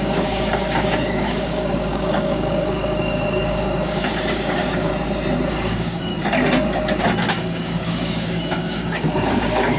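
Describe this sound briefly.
JCB 3DX backhoe loader's diesel engine running steadily under load.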